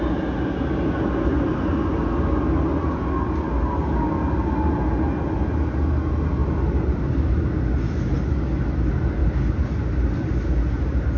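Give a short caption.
Barcelona Metro series 4000 electric train heard from inside, braking into a station: running rumble with a motor whine falling in pitch as it slows. Near the stop come a few clicks and a short hiss.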